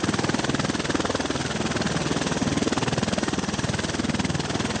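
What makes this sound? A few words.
helicopter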